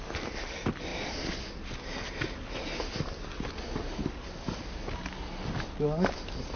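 Footsteps on a rubble-strewn path of gravel and broken concrete, irregular steps, with a short quiet voice briefly about two-thirds of the way in.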